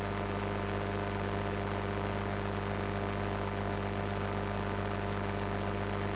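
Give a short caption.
Steady electrical mains hum with several steady overtones, unchanging throughout.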